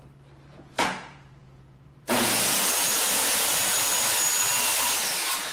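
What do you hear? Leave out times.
A single sharp knock.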